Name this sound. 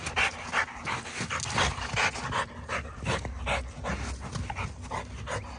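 dog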